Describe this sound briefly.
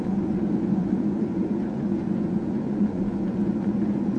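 Steady cabin rumble of a Boeing 777-300ER rolling along the runway after landing: its GE90 engines running at low power and the wheels on the tarmac.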